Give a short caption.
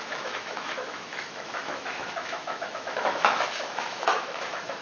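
Pet rats scrabbling on carpet as they nose and push a plastic ping pong ball, a light patter of small taps and scratches.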